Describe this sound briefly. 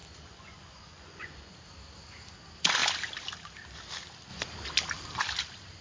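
Water sloshing and splashing in a shallow muddy stream as a wooden stick is worked into it: three sudden splashes.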